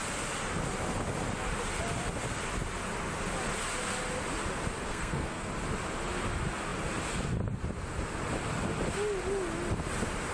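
Typhoon wind and driving rain: a loud, steady rush of gusting wind buffeting the microphone, with a brief dropout about eight seconds in.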